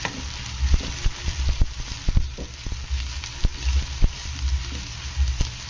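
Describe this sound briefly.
Chopped onions sizzling in hot mustard oil in a kadhai while a metal spatula stirs them, scraping and clicking against the pan at irregular moments. The onions are being softened over low heat.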